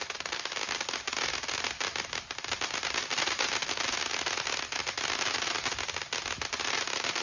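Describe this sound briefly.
Texas Outlaw Cry Wolf firework fountain spraying a loud, dense all-crackle: countless small pops running together in a steady sizzle.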